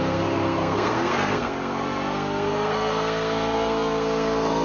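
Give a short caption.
Squarebody Chevrolet pickup doing a burnout.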